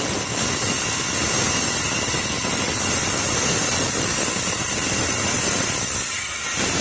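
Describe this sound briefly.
Makita angle grinder with a cutting disc grinding through a granite kerb stone: a steady, loud, high grinding whine.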